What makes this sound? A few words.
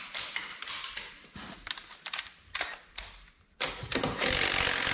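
impact driver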